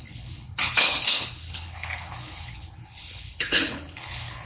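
Metal pressure cooker lid clattering as it is lifted off and set down, loudest about a second in, then soaked beans and lentils rattling into the empty metal cooker pot as they are scooped in by hand, with another clatter near the end.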